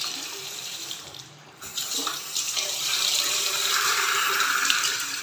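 Water running from a single-lever mixer tap into a ceramic washbasin, splashing over a hand held in the stream; the flow grows louder about two seconds in.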